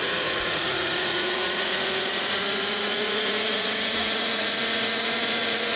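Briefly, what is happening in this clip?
Nitro glow engine and rotor of an Outrage Velocity radio-controlled helicopter spooling up on the ground.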